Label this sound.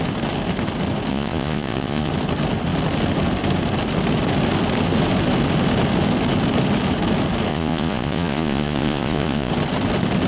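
rain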